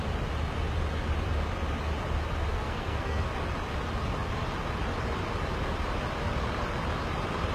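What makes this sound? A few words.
vehicle engine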